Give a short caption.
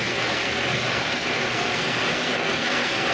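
H0-scale model freight train, a diesel locomotive hauling tank wagons, running along the layout's track: a steady mechanical running noise of wheels on rails that grows gradually a little louder.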